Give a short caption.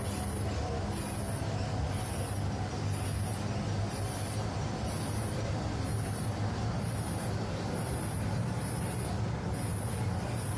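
Steady low rumble of distant street traffic.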